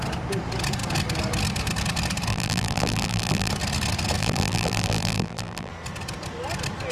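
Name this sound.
tractor engine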